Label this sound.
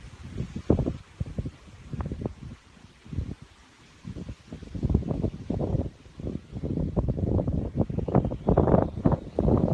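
wind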